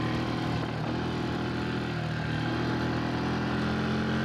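ATV (quad bike) engine running steadily while riding along at an even speed, with a constant engine note throughout.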